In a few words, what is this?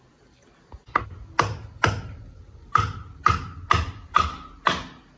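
tapping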